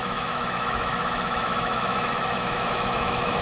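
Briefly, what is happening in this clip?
Valtra BM100 tractor's diesel engine pulling a 40-disc offset harrow under load, a steady drone that grows steadily louder as the tractor approaches.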